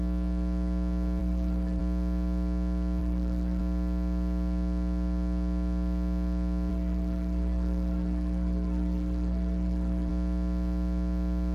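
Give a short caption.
Steady electrical mains hum, a low buzz with a stack of overtones that never changes.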